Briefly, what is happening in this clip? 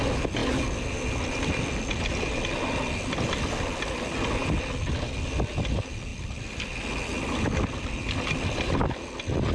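Hardtail mountain bike ridden over a rough dirt trail.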